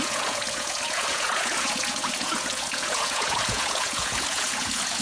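Water trickling and splashing into a natural rock pool, with splashes from a person swimming in it.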